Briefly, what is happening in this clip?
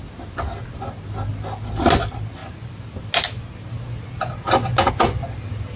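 Scattered light clicks and taps of a screwdriver against the metal rear panel and RCA jacks of a karaoke amplifier.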